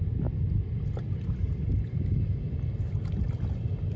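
A steady low rumble with a few faint light clicks above it.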